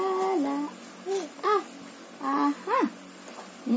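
Six-month-old baby babbling: a held vocal note at first, then several short squeals that rise and fall in pitch.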